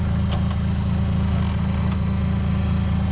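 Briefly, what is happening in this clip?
Bobcat 443 skid-steer loader's engine running steadily, heard from the operator's cab.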